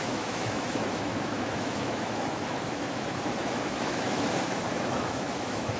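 Sea water churning and rushing along the hull of a moving ship, a steady, even wash of noise with wind blowing across the microphone.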